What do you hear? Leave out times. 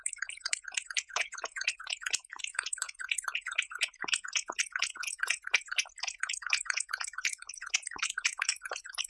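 A cat eating raw beef slices close to the microphone.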